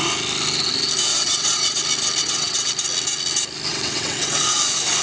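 Angle grinder grinding the steel rail beside a thermite weld joint, a steady high-pitched whine, easing off briefly about three and a half seconds in and again near the end.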